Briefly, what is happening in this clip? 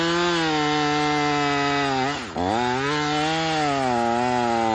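Husqvarna 445 50.2cc two-stroke chainsaw running, blipped a few times on the throttle.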